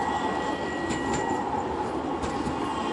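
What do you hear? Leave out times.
Electric low-floor city tram approaching on its rails and passing close by.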